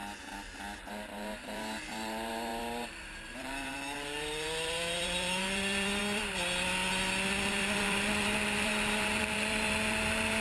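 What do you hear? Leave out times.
KTM SX 85 two-stroke motocross engine, ridden hard.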